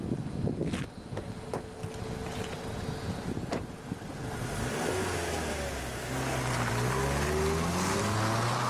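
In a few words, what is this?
car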